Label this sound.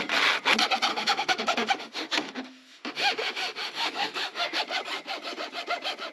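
handsaw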